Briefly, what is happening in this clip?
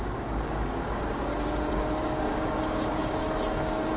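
A motor vehicle passing.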